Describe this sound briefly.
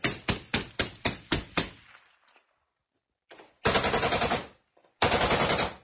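Automatic weapon fire.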